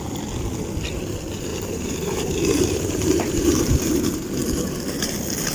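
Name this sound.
street ambience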